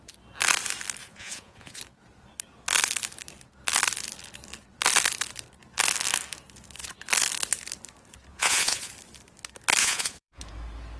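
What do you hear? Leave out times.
Slime being pressed, poked and kneaded by hand, with sharp pops and crackles of trapped air squeezed out.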